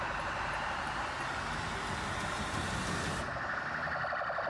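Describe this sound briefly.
Police vehicle siren wailing with a fast, continuous warble over a low vehicle rumble.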